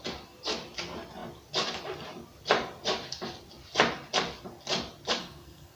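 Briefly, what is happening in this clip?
Kitchen knife shredding cabbage on a plastic cutting board.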